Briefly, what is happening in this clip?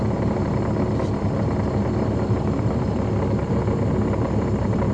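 A 2009 NABI 40-foot transit bus's Caterpillar C13 ACERT diesel engine, heard from inside the bus, running at a steady speed with no rise or fall in pitch. The engine cooling fans are off.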